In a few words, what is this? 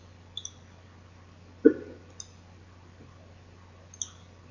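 mouse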